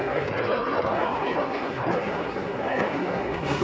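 Indistinct chatter of many voices echoing in a large hall, with no single loud event.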